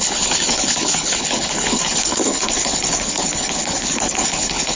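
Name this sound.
sandpaper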